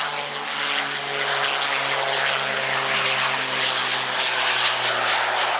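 Propeller engine of a single-engine trainer aircraft flying low with its gear down and landing, its pitch sliding slowly downward, with a rushing noise growing louder in the second half.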